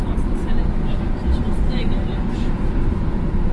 Inside a tram - announcement of the next station
soundmap nrw - social ambiences and topographic field recordings
Deutschland, European Union, 9 May 2010, ~12:00